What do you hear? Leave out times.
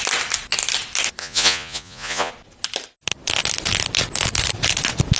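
Hands squeezing and tearing clay that has dried to a crust, making dense crackling and crunching.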